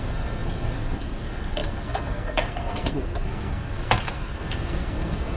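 Motorcycle engine running with a steady low note, broken by a few sharp clicks and knocks.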